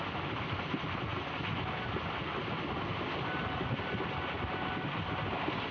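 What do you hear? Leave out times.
Moving passenger train heard from inside the coach: the steady running rumble and rattle of the wheels on the track.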